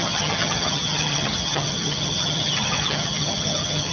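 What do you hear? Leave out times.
Steady, shrill chorus of insects such as crickets, holding a constant high pitch, with a few faint clicks.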